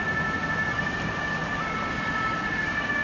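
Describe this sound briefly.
Emergency vehicle sirens in changing patterns. First come several overlapping sirens wailing up and down.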